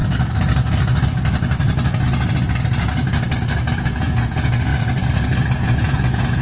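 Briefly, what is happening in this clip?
421-cubic-inch stroker LS V8 in a 1975 Buick LeSabre, running at a steady, loud idle with a deep exhaust note.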